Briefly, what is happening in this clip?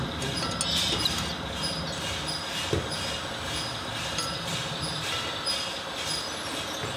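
Radio-controlled model trucks and construction machines at work: a steady mix of small-motor whine and light clicking.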